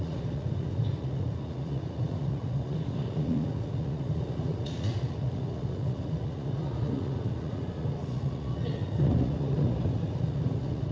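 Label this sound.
noise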